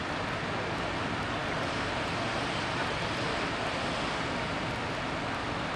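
Fire engines running their pumps at a structure fire: a steady, loud rumbling rush with no breaks.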